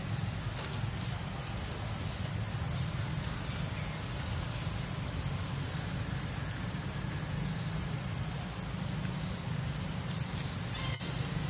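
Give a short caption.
Insect chorus in forest.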